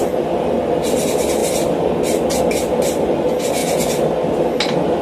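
Hand wire brush scrubbing forge scale off a hot steel piece held in tongs, in four bursts of quick scratchy strokes, over a steady low hum. A single sharp click comes near the end.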